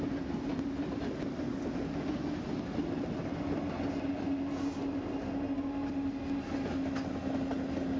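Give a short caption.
Norfolk Southern freight train led by GE diesel locomotives approaching and passing close by.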